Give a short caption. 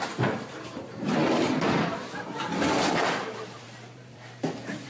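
Wooden kitchen drawers being slid open and pushed shut, several times over, by a small child, with a few sharp knocks of wood on wood among the sliding.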